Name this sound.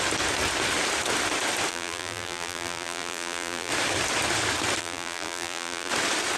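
rain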